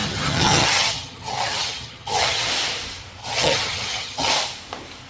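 A tool scraping and spreading wet cement across a floor, about five strokes in a steady rhythm, roughly one a second.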